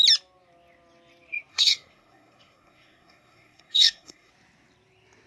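A parrot giving three short, shrill screeches spaced a second or two apart.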